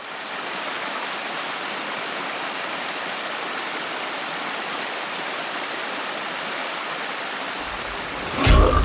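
Small mountain stream trickling and splashing over snow-covered, mossy rocks, a steady rushing. Near the end a loud, low sound cuts in suddenly over it.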